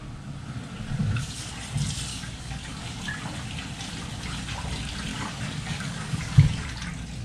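Kitchen tap running into a stainless steel sink while dishes and a colander are rinsed under it. Two short knocks of dishware against the sink come near the end.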